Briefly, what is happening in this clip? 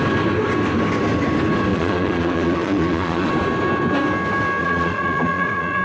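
Freight train tank cars rolling past a grade crossing, their wheels clicking steadily over the rail joints, with a crossing-signal bell ringing steadily throughout.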